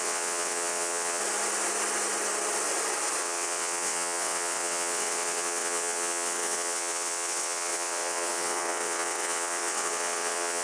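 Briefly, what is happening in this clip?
Pressure washer running: a steady motor hum under the hiss of the water jet spraying onto car paintwork.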